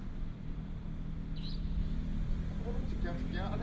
Square outside the convenience store, Bird call, Traffic sound
Binaural recordings, Sony PCM D100+ Soundman OKM II